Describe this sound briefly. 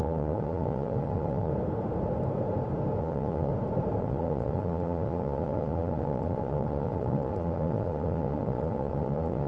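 Steady rush of air from a Lincoln Electric fume-extraction hood's blower, drawing off fumes during TIG welding of stainless steel. The sound is level and unbroken, heaviest in the low and middle range.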